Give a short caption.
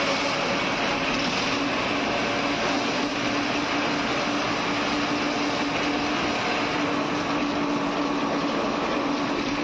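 Bus engine and road noise from inside the driver's cab, a steady drone.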